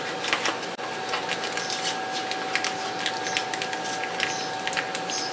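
Light crinkling and scattered small clicks of a Beyblade's cardboard box and plastic tray being handled as the box is opened and the tray slid out, over a faint steady hum.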